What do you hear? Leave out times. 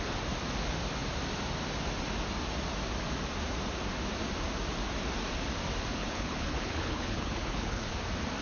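Whitewater rapids of the upper Kern River rushing.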